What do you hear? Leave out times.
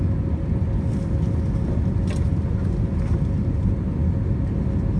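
Cabin noise inside an Airbus A320 in flight shortly after takeoff, heard from a window seat by the wing: the engines and rushing air make a steady, loud rumble with a steady hum running through it.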